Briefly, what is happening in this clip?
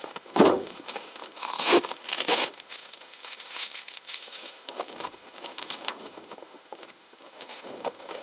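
Cardboard parcel being cut and torn open by hand: irregular scraping, ripping and crinkling of cardboard and packing tape.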